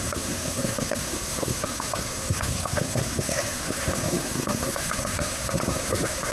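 Skis sliding slowly over packed snow: an irregular run of small crackles and scrapes, several a second, with a louder scrape near the end.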